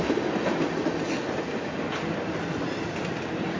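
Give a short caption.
Freight train cars rolling past at steady speed: a continuous rumble of steel wheels on rail, with scattered sharp clicks.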